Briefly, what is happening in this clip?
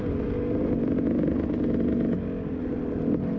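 Kawasaki KX250 single-cylinder two-stroke engine running at low revs as the bike rolls slowly.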